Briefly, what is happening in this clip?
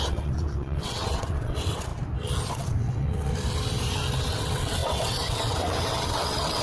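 Hobby Plus CR-18 1/18-scale RC crawler climbing rock: its brushed motor and gears run in spurts, and its tires scrape and rub over rock and loose gravel.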